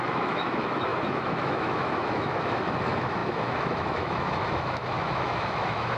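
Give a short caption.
Fast river water rushing steadily around a KamAZ truck fording it.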